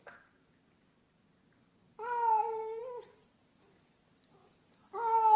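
Ginger tabby cat yowling twice at its own reflection in a mirror, a hostile call at what it takes for a rival cat. Each call is long and drawn out, about a second, and holds a fairly steady pitch.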